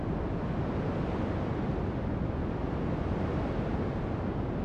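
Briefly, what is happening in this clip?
Sea surf washing on the shore.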